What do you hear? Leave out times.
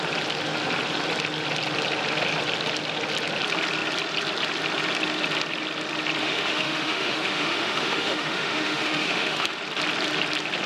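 Stinky tofu blocks deep-frying in a wok of hot oil: a loud, steady sizzle and crackle of bubbling oil, with a faint steady hum underneath.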